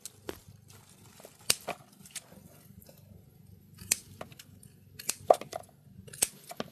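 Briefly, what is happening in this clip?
Irregular snips, clicks and rustling as cherry tomato clusters are cut from the plants, with a faint low hum underneath.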